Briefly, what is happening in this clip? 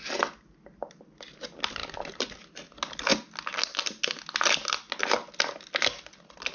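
Slime being kneaded and pressed by hand, giving a dense, irregular run of small clicks, pops and crackles.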